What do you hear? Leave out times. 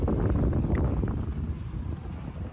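Footsteps on pavement, as uneven knocks over a low wind rumble on the microphone.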